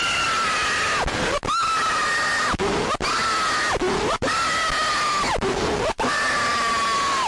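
A person wailing in about five long, high-pitched cries in a row. Each cry is held for about a second and falls in pitch at its end, with a short gasp between cries.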